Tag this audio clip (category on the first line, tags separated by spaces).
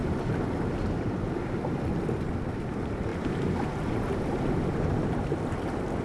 Soundscapes > Nature
ocean seaside waves coast field-recording sea water pipit